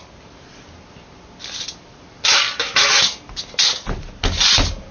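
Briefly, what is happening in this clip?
Hands handling soft bread dough on a floured countertop: a string of short taps, pats and slaps.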